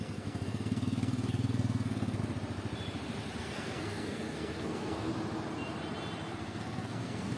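Royal Enfield Meteor 350's single-cylinder engine pulling away, loudest between about a half and two and a half seconds in, then quieter as the bike rides off.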